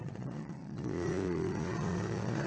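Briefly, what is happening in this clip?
Sidecar motorcycle engine running at low speed and growing louder, revving as it picks its way over the logs of a broken bridge.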